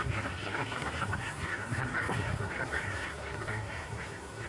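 A flock of domestic ducks on a pond calling faintly, a scattered run of short quacks.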